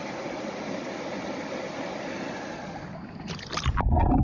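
A steady rush of running stream water, then a few sharp clicks and splashes about three and a half seconds in. After that the sound turns to a muffled low rumbling with irregular knocks, heard underwater.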